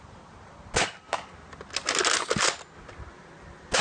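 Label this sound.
toy blaster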